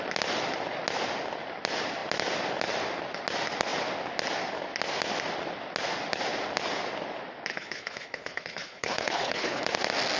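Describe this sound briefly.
Fireworks display.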